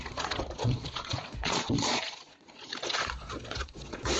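Brown paper bag crinkling and tearing as it is pulled open by hand, in irregular crackles with two louder ones about two seconds in.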